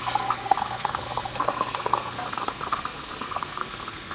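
Hot, freshly boiled water pouring from a stovetop kettle into a glass measuring cup, a steady splashing stream. A single sharp click comes near the end.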